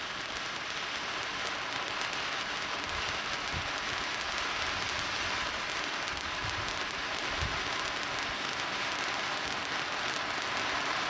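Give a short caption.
Zeus Fireworks Crazy Cone Fountain burning.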